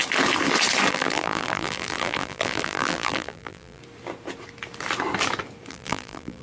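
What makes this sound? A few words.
snack bag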